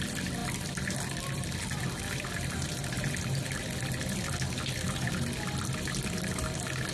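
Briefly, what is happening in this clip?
Kitchen tap running into a stainless steel sink, the water splashing steadily onto a hand and a bathing budgerigar.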